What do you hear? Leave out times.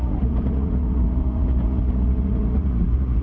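Modded Nissan sedan engine heard from inside the cabin under hard acceleration.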